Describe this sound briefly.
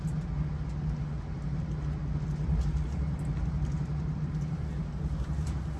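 XPT diesel train's engine running with a steady low drone.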